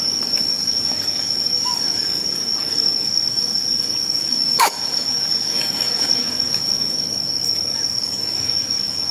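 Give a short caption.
Steady high-pitched insect drone, one unbroken tone.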